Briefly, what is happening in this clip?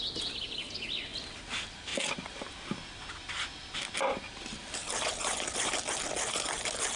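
A knife cutting raw pumpkin on a wooden board.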